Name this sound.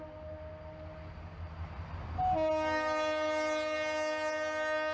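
train horn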